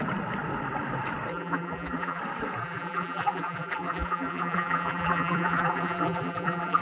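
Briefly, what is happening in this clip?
Steady, muffled underwater noise picked up through a camera's waterproof housing.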